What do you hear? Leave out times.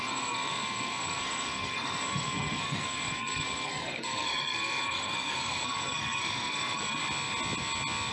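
RC model boat's outboard motor running with a steady high-pitched whine.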